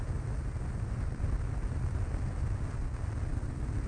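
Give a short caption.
Cessna 152 light aircraft's engine and propeller droning steadily, with rushing air noise over it, as heard aboard the plane.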